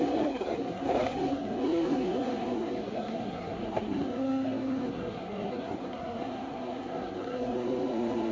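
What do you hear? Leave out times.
Ford 289 Windsor V8 race engine heard from inside the Mustang's cabin, revving up hard through the gears on the straights and dropping to a low, steady drone through corners. It gives quick throttle blips on downshifts a few times.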